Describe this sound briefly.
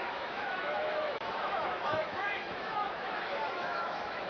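Boxing arena crowd: many voices shouting and calling over one another at a steady level.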